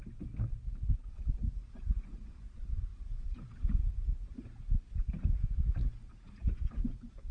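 Water slapping against a small boat's hull, with wind buffeting the microphone in uneven low gusts and occasional light knocks.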